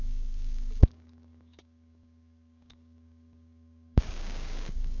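Phonograph record surface noise with a low hum from the filmstrip's soundtrack disc. A loud click about a second in cuts it off to a faint hum with a couple of small ticks, then a thump about four seconds in brings the surface noise back: the record being changed over to its other side.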